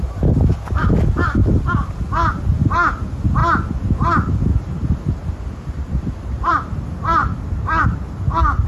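A crow cawing repeatedly: a run of about seven caws roughly half a second apart, a pause of two seconds, then four more near the end, over a low background rumble.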